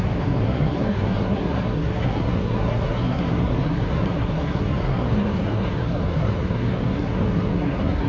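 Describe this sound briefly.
Motorcycle under way on a winding road: a steady rush of wind and riding noise with the engine underneath, holding an even level with no clear gear changes.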